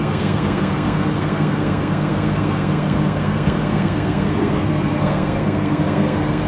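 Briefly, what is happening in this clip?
Steady low hum over a constant hiss from aquarium pumps and aeration.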